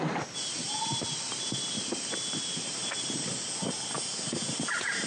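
Footsteps of rubber boots on leaf litter, irregular, about two a second, over a steady high drone of forest insects. Both start suddenly under half a second in.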